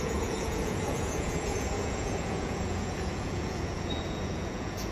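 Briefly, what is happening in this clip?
Madrid Metro electric trains in a station.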